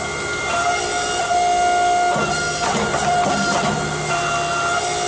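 Riverside Machine hydraulic forging press running, its pump making a steady whine whose tone switches on and off as the ram loads, with several sharp clanks as the white-hot canister Damascus billet is squeezed at welding heat.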